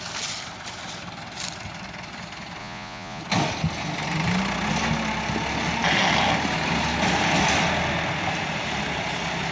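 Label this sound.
tractor engine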